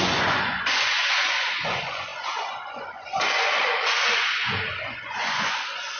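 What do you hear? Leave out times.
Ice hockey play in an echoing indoor rink: about six sharp cracks and bangs, from pucks and sticks striking, each ringing off in the arena's echo.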